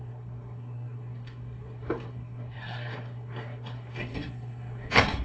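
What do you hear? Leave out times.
Knocks and clicks of things being moved and handled over a steady low hum.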